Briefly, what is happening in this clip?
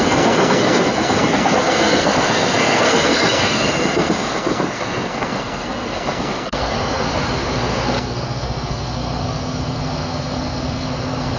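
Commuter train passing close by.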